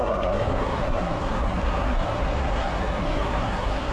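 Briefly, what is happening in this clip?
A siren in a slow wail.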